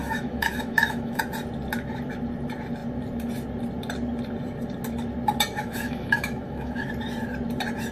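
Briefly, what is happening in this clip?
Cat eating wet food from a ceramic bowl: a run of wet chewing and lapping with many small clicks of teeth and tongue against the dish, over a steady low hum.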